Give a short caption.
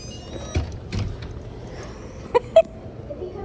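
Glass entrance doors being pushed open and held, with scattered clicks of door hardware over a steady outdoor rumble of traffic.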